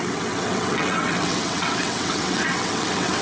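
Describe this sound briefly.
Long-handled metal ladle stirring and scraping rice in a large metal pot as it fries, with repeated scrapes over a steady background hum.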